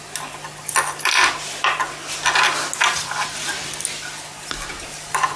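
3D-printed plastic owl figures being handled and set down on the glass Ultrabase print bed: a scattered series of light clicks and taps, the loudest about a second in.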